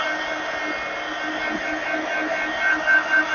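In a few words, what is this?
hot-air dryer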